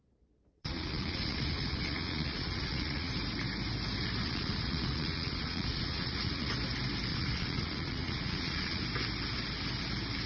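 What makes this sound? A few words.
frying pan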